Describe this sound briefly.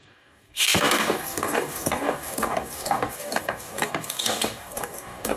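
Beyblade spinning tops clattering against each other and against the walls of a plastic Beyblade stadium, a dense rattle of sharp clicks and knocks.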